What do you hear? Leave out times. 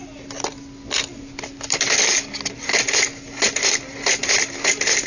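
Small hard plastic toy pieces clicking and clattering in irregular bursts as they are handled, over a faint steady hum.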